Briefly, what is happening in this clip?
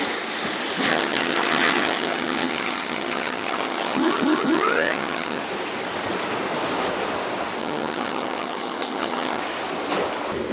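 Sea waves washing and surging over a low rock ledge: a steady rush of surf and foaming water.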